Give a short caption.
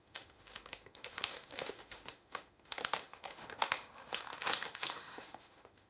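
Plastic toy packaging of a Ryan's World Gobsmax two-pack crinkling and crackling in irregular spells as it is prised open by hand, with a little tearing.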